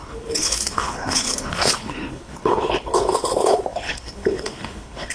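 Scissors cutting through a glued leather strip: a series of quiet, irregular snips, busiest around the middle.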